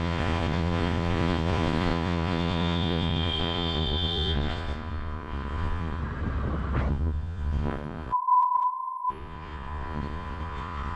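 Motorcycle riding along, its engine running under heavy wind noise on the helmet-mounted microphone. About eight and a half seconds in, a steady beep tone cuts in for about a second, replacing the ride sound.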